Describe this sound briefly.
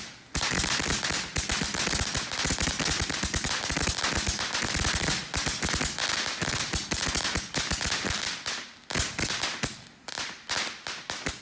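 TROPIC TG380 Gatling Maniax, a 380-shot gatling firework, firing shots in very rapid succession: a dense stream of loud pops and crackling bursts with two brief pauses.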